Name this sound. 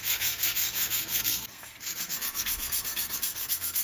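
sandpaper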